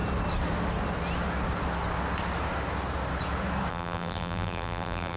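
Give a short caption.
A golf club cutting through bunker sand to splash the ball out.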